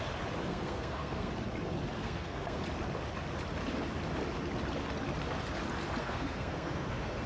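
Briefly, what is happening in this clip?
Wind on the microphone and waves washing along the shore.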